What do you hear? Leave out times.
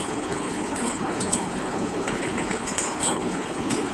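Scattered faint light clinks of small stainless-steel miniature cooking vessels being touched and moved on a wooden table, over a steady room hiss.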